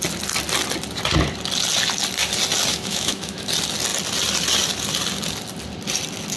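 Thin clear plastic jewelry bag crinkling and rustling as it is handled and opened by hand, with a sharp knock about a second in.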